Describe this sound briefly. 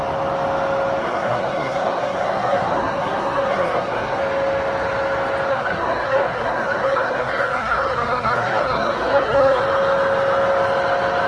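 Several model trains running together on a large layout: a steady rolling rumble of wheels on track with a constant motor whine.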